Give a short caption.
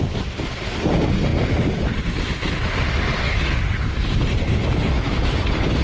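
Snowscoot boards sliding fast down a groomed snow slope, a steady scraping hiss on the snow, with wind rumbling over the microphone.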